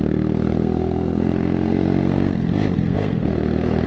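125cc cruiser motorcycle engine running steadily, its note wavering up and down for about a second, a little past halfway.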